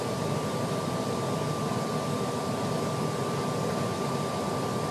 Ponávka, Brno-střed, Česko - Půl na půlnoc
Bylo půl na půlnoc a bylo to krásné